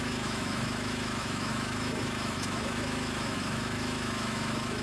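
Evening outdoor ambience: a steady low drone with a faint, fast-repeating high chirp of insects over it, and one light click about halfway through.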